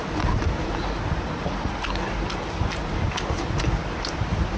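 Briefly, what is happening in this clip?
Close-miked eating sounds: chewing and lip-smacking, with many short sharp clicks of chopsticks and a spoon against bowls.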